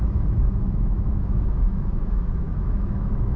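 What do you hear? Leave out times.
A car driving along a paved road: a steady low rumble of tyres and engine.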